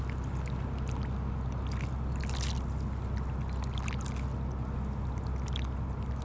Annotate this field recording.
A small boat called the Tigris is passing by on the Seine river.